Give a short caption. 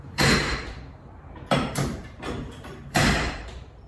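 Chiropractic drop table's padded section dropping under the chiropractor's thrusts on the lower back and pelvis.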